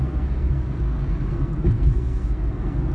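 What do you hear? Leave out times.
Steady low rumble of a car driving, engine and tyre noise heard from inside the cabin.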